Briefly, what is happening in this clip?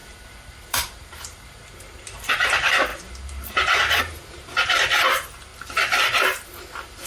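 Kitchen knife sawing through raw chicken breast on a plastic cutting board.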